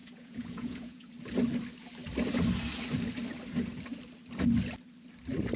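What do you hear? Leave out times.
Lake water slapping against the hull of a small boat in irregular surges.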